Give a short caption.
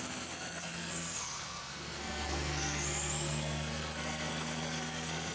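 Kenworth W900L's straight-piped Caterpillar diesel pulling up through the gears, heard from inside the cab. In each gear the engine climbs in revs with a rising turbo whistle.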